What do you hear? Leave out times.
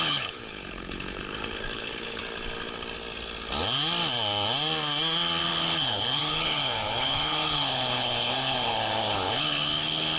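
Stihl chainsaw cutting into a eucalyptus trunk at high revs, its pitch dipping and recovering again and again as the chain bites into the wood. There are two long cuts.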